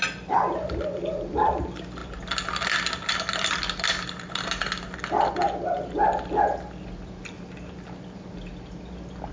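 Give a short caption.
Juice being sucked and slurped through a plastic straw from a glass.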